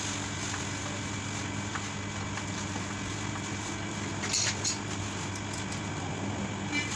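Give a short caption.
Scattered metallic knocks and clatter from a steel chair trolley being lifted and turned by hand, over a steady low hum.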